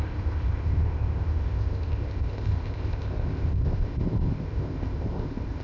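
Diesel locomotive engine running with a steady low rumble, heard from some way off.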